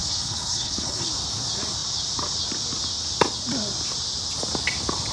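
A tennis ball struck once by a racket, one sharp pop about three seconds in, with a few lighter clicks near the end, over a steady high drone of insects.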